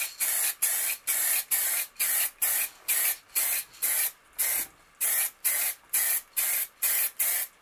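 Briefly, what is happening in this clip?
Matt black spray paint hissing onto a cast-iron flat iron.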